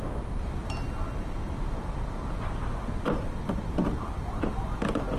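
Small metal parts clinking against a metal parts tray: a few light, briefly ringing clinks, most of them in the second half, over a steady low background rumble.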